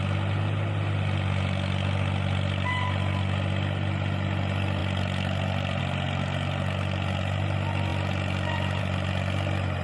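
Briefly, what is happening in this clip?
Tractor engine running, its note changing a couple of times.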